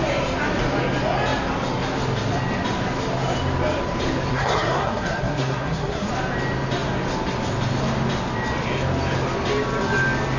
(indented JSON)
{
  "title": "Boston Logan Airport - Sitting Outside Starbucks",
  "date": "2022-05-24 04:18:00",
  "description": "Sitting outside the Starbucks in Terminal B. Starbucks was the only thing open at that early hour meanwhile a line started to form at the nearby Dunkin waiting for them to open",
  "latitude": "42.37",
  "longitude": "-71.02",
  "altitude": "9",
  "timezone": "America/New_York"
}